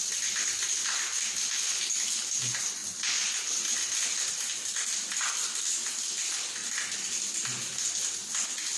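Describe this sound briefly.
Shower left running: a thin stream of water from a wall-mounted shower head splashing steadily onto a tile floor, an even hiss with irregular spatter.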